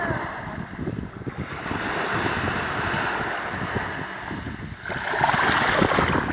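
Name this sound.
ocean waves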